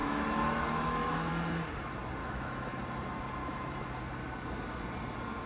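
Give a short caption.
Ferrari 360 Spider's V8 under hard acceleration.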